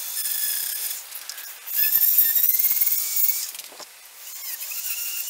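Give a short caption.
High-speed rotary tool with a small cutting burr grinding a slot in a mild steel dagger guard to inset the ricasso. It gives a high-pitched whine whose pitch dips and recovers as the burr bites.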